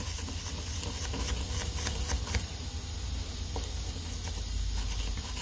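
Fiberglass scratch pen rubbing back and forth on an ignition switch terminal: a faint, steady scratchy rubbing with scattered light ticks, over a low hum. The metal is being scrubbed bright so that it will take solder.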